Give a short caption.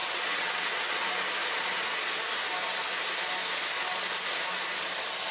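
CNC vertical machining center (DMG MORI CMX1100V) end-milling a metal block at high speed: a steady cutting hiss over a steady hum from the spindle.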